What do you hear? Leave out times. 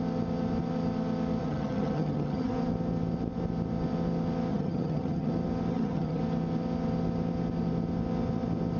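Quadcopter drone in flight, its motors and propellers giving a loud, steady hum of several close tones, recorded by the drone's onboard camera.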